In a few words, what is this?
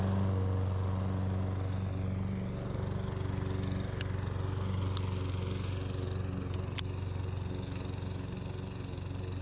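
lawn mower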